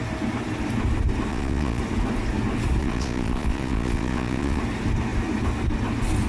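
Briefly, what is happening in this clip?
Fish cutting machine running, with water washing over its trays: a steady mechanical rumble and rush of water.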